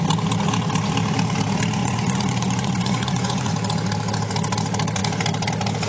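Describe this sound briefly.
2020 C8 Corvette's 6.2 L LT2 V8 idling steadily through a Soul Performance cat-back exhaust with sport cats, very loud.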